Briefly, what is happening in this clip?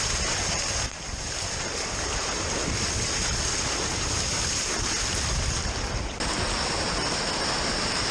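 Wind buffeting the microphone over rushing sea water as a sea kayak surfs ocean swells.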